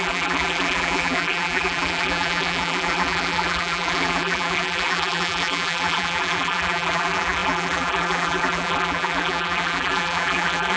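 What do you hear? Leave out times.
Jet airliner engines running, a steady loud rushing noise with a faint high whine that holds level without rising or fading.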